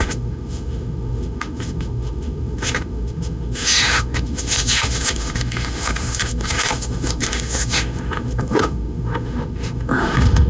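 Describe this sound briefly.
Green tape being peeled and torn off a clear plastic card container, with the hard plastic clicking as it is handled and pried open.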